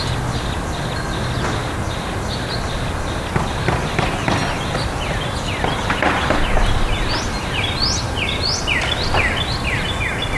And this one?
Soundscapes > Urban
AMBSubn-Spring Madisonville Neighborhood Midday with traffic QCF Cincinnati ZoomH4n
Neighborhood Afternoon with passing traffic